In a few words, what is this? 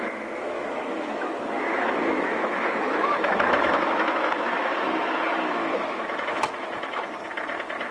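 bus engine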